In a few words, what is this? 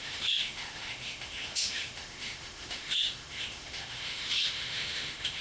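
chirping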